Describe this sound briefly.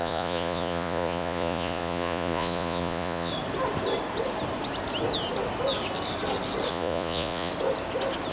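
Small birds chirping and twittering throughout, over a low steady hum.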